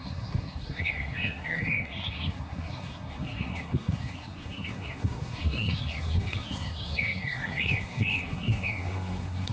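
Small birds chirping and twittering in quick, short calls, over a steady low rumble with scattered soft thuds.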